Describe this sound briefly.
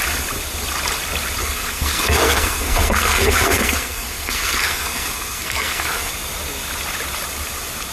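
Muffled water sounds through an underwater camera's housing.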